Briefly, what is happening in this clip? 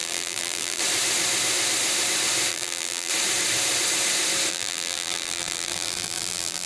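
A 2x72 belt grinder runs steadily with its ceramic belt over a 4-inch contact wheel.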